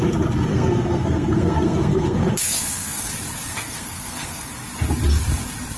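Tap water rushing onto vegetables in a metal colander for about three seconds, then, after a cut, the steady hiss of a gas stove burner under an empty wok, with a soft low knock near the end.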